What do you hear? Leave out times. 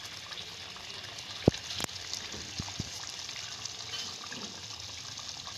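Chicken, yogurt and spice masala sizzling as it fries in oil in a pot, with a spoon stirring and a few sharp clicks against the pot; this is the bhuna stage, frying until the oil separates.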